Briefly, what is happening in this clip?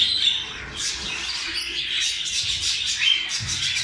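Budgerigars chattering: a dense, continuous run of quick chirps and squawks.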